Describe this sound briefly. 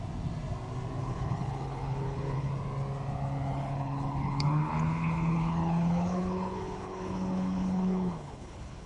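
Engine of a large radio-controlled Extra 330 aerobatic plane flying overhead.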